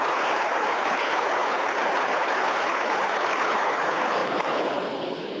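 A crowd applauding, the clapping dying down near the end.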